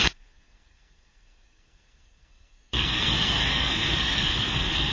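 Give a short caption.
Wind rushing over an action camera's microphone in paraglider flight: a loud, steady rush with a deep rumble.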